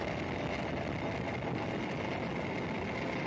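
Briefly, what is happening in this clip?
Zip-line trolley's pulley wheels running at high speed along the steel cable, a steady whine with a few tones that slowly drift in pitch, under a heavy rush of wind on the microphone.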